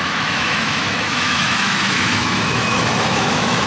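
A Camaro SS's V8 being floored some way off, heard as a steady engine noise with no clear note.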